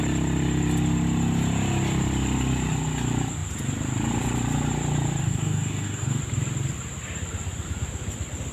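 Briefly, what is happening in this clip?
Buttonquail giving a low, rolling booming call in two long phrases.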